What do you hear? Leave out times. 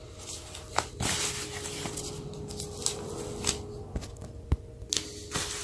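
Rustling of unboxing packaging: a soft protective sleeve and wrapping being pulled off a speaker, with scattered light clicks and knocks as the pieces are handled.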